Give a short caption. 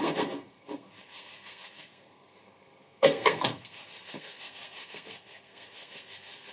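Cookware handled on an electric stove: a frying pan scraped and moved over the hotplate. There is a stretch of rubbing and scraping.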